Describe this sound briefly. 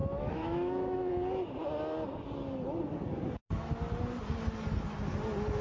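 Caparo T1's V8 engine revving hard under acceleration. Its pitch climbs and drops back again and again as it shifts up through the gears, across several clips joined by abrupt cuts.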